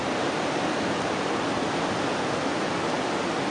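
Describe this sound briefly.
Fast-flowing creek rushing over rocks and small rapids: a steady, even rush of water with no breaks or changes.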